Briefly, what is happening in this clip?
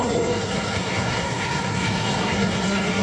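Diesel freight locomotive HESR 701 sounding its multi-chime air horn in long blasts as it approaches the crossing.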